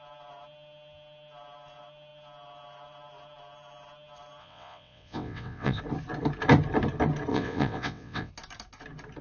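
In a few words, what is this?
band saw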